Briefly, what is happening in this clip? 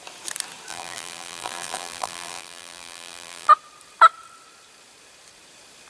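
Turkey yelps.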